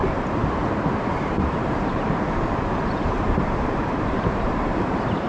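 Steady rush of swift river water moving around a kayak, with a few soft low knocks about every two seconds.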